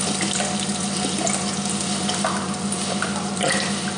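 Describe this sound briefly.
Cooking cream being poured into a pan of sautéed mushrooms, a steady run of liquid with faint sizzling.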